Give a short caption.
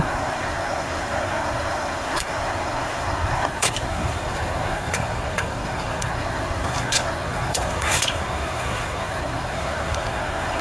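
A shovel digging into gravelly ground: scattered sharp clicks and scrapes at irregular intervals over a steady hiss.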